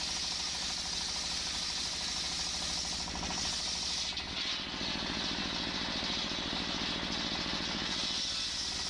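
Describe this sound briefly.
Circular sawbench driven by a stationary diesel engine, ripping coconut-wood planks: a steady high-pitched saw noise over the engine's low, even running. The saw's sound shifts a little several times as the wood is pushed through the blade.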